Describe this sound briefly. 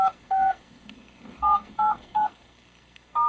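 Touch-tone (DTMF) dialing on an AT&T CL83213 DECT 6.0 cordless phone: about a dozen separate two-note key beeps as the number keys are pressed one by one to test them.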